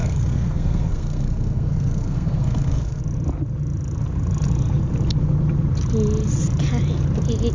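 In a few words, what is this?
boat ambience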